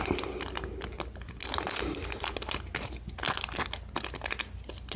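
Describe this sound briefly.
Card-game booster pack wrappers crinkling and being torn open by hand, a dense irregular crackle that comes and goes throughout.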